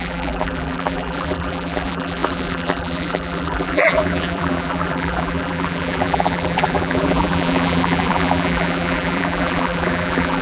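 Steady outdoor city-street background noise that swells slightly after the middle. A dog gives a single short, loud bark about three and a half seconds in.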